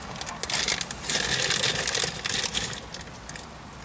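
A foil snack bag of popcorn crinkling and rustling as it is handled, in a run of short rustles over the first three seconds or so, loudest about halfway through.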